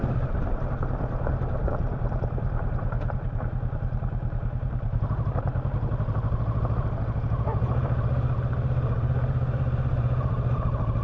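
Kawasaki Versys 650's 649 cc parallel-twin engine running steadily as the motorcycle is ridden, heard from on board.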